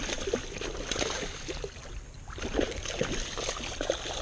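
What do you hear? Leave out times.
Hooked bass splashing and thrashing in shallow water as it is reeled to the bank, in irregular bursts.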